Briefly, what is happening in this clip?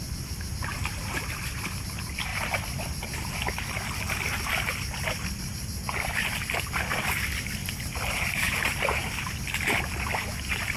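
Shallow muddy water sloshing and splashing in irregular bursts as people wade in rubber boots and pull a fishing line through it.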